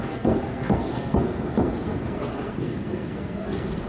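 Four sharp knocks, evenly spaced about half a second apart, over a steady murmur of voices in a large hall.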